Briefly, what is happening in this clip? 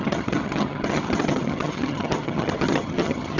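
Many fireworks going off at once: a dense, continuous run of bangs and crackling pops with no let-up.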